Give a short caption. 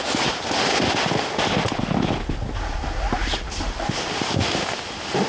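Puffy bedding and a winter coat rustling as bedding is handled and pushed into a car, with footsteps in snow and a few sharp knocks.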